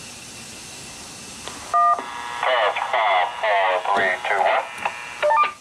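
ADS-SR1 simplex repeater replaying a recorded voice test count over a handheld two-way radio. It starts with a steady hiss, gives a short two-tone beep about two seconds in, then plays the tinny, band-limited recorded voice, followed by more short beeps near the end. The playback sounds like crap, which the operator puts down to interference from the radio's charging base.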